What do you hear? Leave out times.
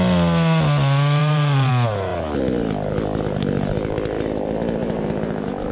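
Two-stroke chainsaw at full throttle cutting through a felled acacia limb. Its pitch wavers and sags as the chain bites into the wood.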